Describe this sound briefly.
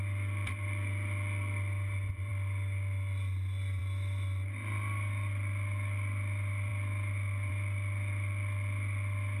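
Engine of a tracked Kanga Kid mini skid steer running steadily, heard close up from on the machine.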